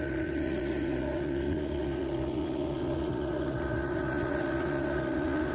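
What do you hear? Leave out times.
A small boat's motor running steadily under way, a constant droning hum with several held tones.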